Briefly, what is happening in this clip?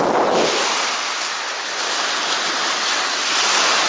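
Small waves washing onto a sandy, pebbly shore, with wind buffeting the microphone.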